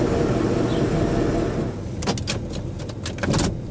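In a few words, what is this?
truck exhaust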